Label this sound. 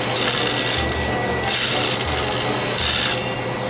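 toy motor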